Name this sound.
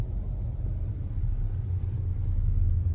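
vehicle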